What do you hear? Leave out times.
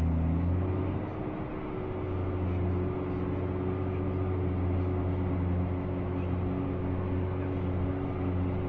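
JCB Fastrac 3230 Xtra tractor's six-cylinder diesel engine running under way, heard loud from inside the cab.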